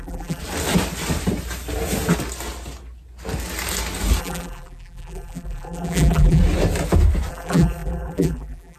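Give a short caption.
Clothes rustling as they are handled and sorted on a bed.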